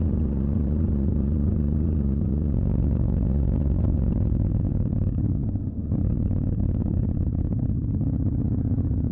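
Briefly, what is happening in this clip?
Triumph Scrambler 1200 XC's parallel-twin engine under way, pitch climbing through each gear and dropping back sharply at each upshift.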